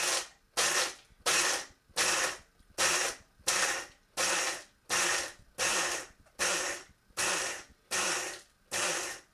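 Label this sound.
blender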